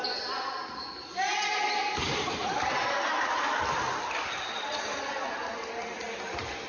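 A volleyball being struck and hitting the hard court floor, a few sharp thumps echoing in a large gym. There is a loud shout about a second in and a stretch of players' voices just after.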